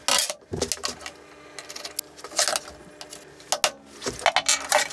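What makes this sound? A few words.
power drill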